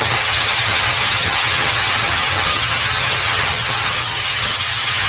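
Rice and chicken frying in a stainless steel wok, a steady sizzle as they are stirred, over a steady low hum.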